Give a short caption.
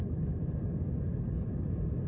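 Steady, loud engine and airflow noise heard inside the cabin of an Airbus A320 at take-off thrust, running on unchanged through lift-off and the initial climb.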